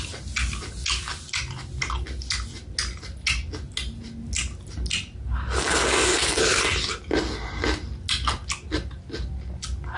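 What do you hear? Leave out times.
Close-miked chewing of raw cucumber: crisp crunching bites and wet mouth clicks.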